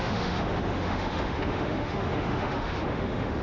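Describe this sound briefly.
Yamaha FZ-X's single-cylinder engine running at a steady cruise, mixed with steady wind rush on the microphone.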